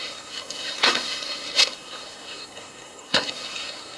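Homemade pipe-ring mulch hole punch being driven through plastic mulch film into the soil: two sharp hits about two seconds apart, with a softer one between them.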